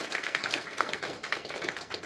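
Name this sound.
applause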